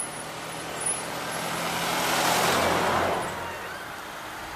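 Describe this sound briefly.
Road vehicles driving past one after another, each swelling and fading.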